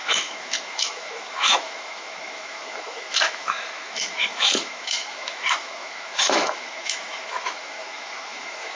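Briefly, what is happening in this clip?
Stainless-steel vegetable peeler scraping the skin off a raw potato in short, irregular strokes.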